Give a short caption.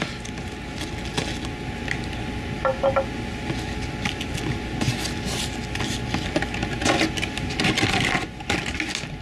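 Clear plastic packaging tray and foam wrap being handled and opened.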